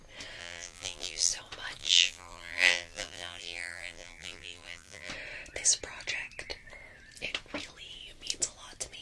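A woman's soft ASMR whispering, with scattered small clicks.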